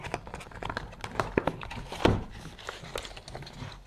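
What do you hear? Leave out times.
A cardboard trading-card deck box being cut open with small scissors and handled: irregular clicks, taps and scrapes of scissors and cardboard.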